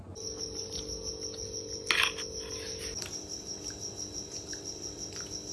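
A cricket trilling steadily at a high pitch, with a faint low hum underneath. A short knock comes about one and a half seconds in.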